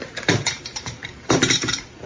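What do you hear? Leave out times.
Hand-held citrus squeezer pressing lime over a stone molcajete.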